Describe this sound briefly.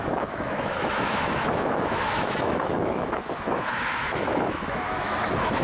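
Wind gusting over the microphone on top of the noise of road traffic, with a pickup truck driving past.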